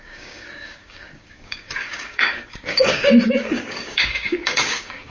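A china plate, drinking glass and cutlery clinking and knocking on a stone countertop as a small dog eats chunks of wet food off the plate, in a run of sharp clinks from about one and a half seconds in to near the end.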